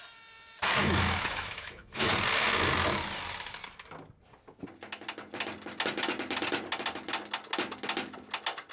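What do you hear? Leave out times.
Power drill boring holes into a concrete floor for anchor bolts, in two spells of steady drilling. Between them come knocks as the anchors are set and long runs of rapid, even clicking, like a ratchet wrench tightening the anchor nuts.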